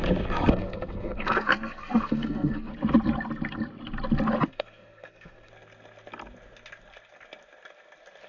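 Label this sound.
water splashing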